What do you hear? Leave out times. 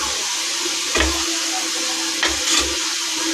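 A kitchen knife slicing a block of paneer into cubes, its blade clicking sharply against a ceramic plate several times at uneven intervals. A steady hiss runs underneath.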